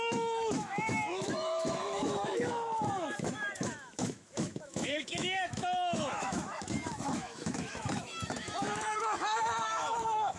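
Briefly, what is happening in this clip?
Many people shouting and yelling at once in a mock melee, their cries rising and falling and overlapping. Through it runs a rapid scatter of sharp knocks of padded weapons striking shields.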